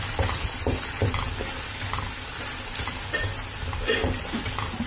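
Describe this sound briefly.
Wooden spoon stirring a ground-meat and tomato filling in a stainless steel frying pan, with irregular scraping and tapping against the pan over a steady sizzle as the watery filling simmers.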